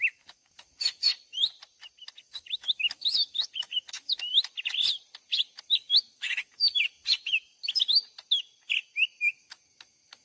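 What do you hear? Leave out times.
Two lesser green leafbirds (cucak ijo mini) answering each other in rapid, sharp chirps and twittering phrases, as if fighting, with only brief pauses. The recording is mixed for use as a trapping lure call.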